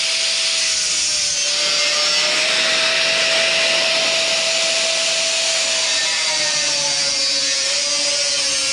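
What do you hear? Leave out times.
Bosch angle grinder running against steel, grinding down a welded-in patch on a car body panel. Its motor whine sags and recovers in pitch over and over as it is pressed into the metal, under a steady gritty hiss.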